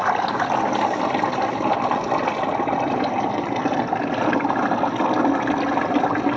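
Thick white emulsion paint gushing from a mixing tank's outlet valve and spout into a plastic-lined bucket. It starts abruptly, runs steadily and cuts off near the end.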